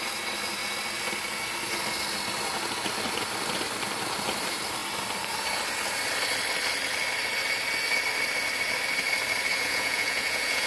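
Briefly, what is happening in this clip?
Bodum electric burr coffee grinder running steadily, grinding coffee beans at its Chemex grind setting: an even grinding noise with a high whine held over it.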